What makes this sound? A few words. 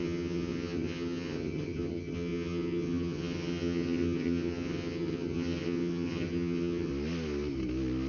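motorcycle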